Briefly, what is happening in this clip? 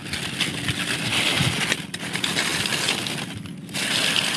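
Dry fallen leaves crackling and rustling as they are pushed aside by hand, in stretches with two short pauses.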